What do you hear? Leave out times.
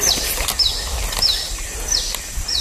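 Tropical forest ambience: a steady high insect drone.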